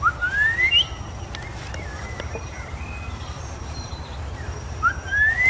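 Rose-ringed parakeet giving two rising whistled calls, one shortly after the start and one near the end, each under a second long.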